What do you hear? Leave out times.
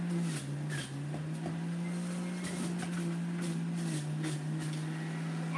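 Electric centrifugal juicer's motor running, its pitch sagging several times under load as produce is pushed down the chute, with clicks and rattles of pieces hitting the spinning basket.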